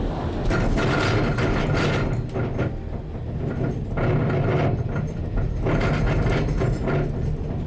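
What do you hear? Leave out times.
BreckConnect gondola cabin running along its cable with a steady rumble.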